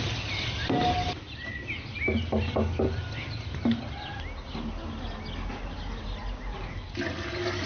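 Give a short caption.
Liquid poured in a stream into a hollow wooden log butter churn, a rushing splash with a steady hollow tone: a long pour of milk, a shorter one.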